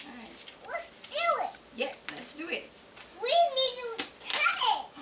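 A toddler's high-pitched voice in short wordless calls or babble, with louder bursts about one and a half, three and a half and four and a half seconds in.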